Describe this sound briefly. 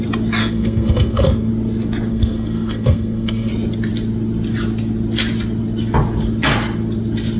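Scattered light clicks and taps of fruit pieces dropping into a clear plastic blender cup.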